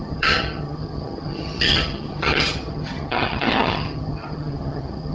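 Thermomix spatula scraping and knocking against the stainless-steel mixing bowl and a small ceramic bowl as chopped salami is scraped out: about five short knocks, the loudest two close together toward the end.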